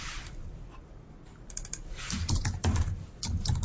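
Typing on a computer keyboard: a short lull, then irregular clusters of keystrokes from about one and a half seconds in.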